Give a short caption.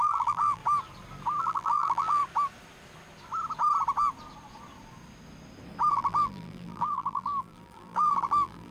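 Zebra dove (perkutut) cooing.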